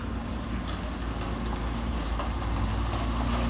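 Banger racing car engines running as the cars drive slowly through the pits: a steady low rumble.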